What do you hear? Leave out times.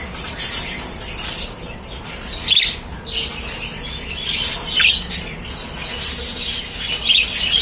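Budgerigars chirping and chattering in short, high, irregular calls, with a few louder sharp sounds among them.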